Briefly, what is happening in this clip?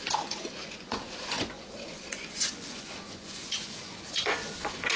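Mealtime sounds at a table: a fork clicking against dishes and crunchy bites of raw celery, in scattered sharp clicks and crunches.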